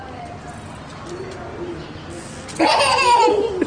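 A small child laughing loudly, breaking out about three seconds in, over faint voices in the background.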